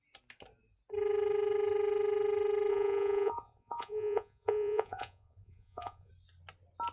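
Panasonic KX-T2727BS telephone on hands-free: a button click, then a steady dial tone through its loudspeaker for about two and a half seconds, then several short touch-tone dialing beeps, each with a key click, as number keys are pressed.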